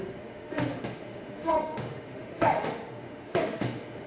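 Punches landing on a padded boxing glove held up as a target, five sharp smacks about one a second, the first the loudest, each followed by a brief vocal sound.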